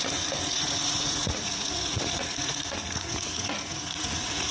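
Onion-tomato masala frying in oil in a pan as raw chicken pieces are tipped in from a bowl: a steady sizzle with scattered crackling pops.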